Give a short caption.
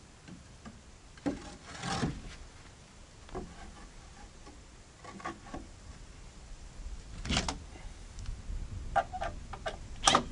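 Timber being handled and fitted on a wooden frame: scattered knocks and clatter.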